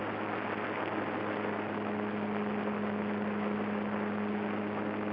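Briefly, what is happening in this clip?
HobbyZone Super Cub's brushed electric motor and propeller whining steadily in flight, heard from a camera on board the plane, with a rush of air over the airframe. The pitch holds steady throughout.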